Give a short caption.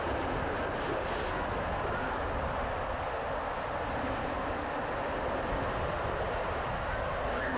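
Rider sliding down an enclosed plastic tube water slide: a loud, steady rush of water and body on the slide surface, echoing inside the tube.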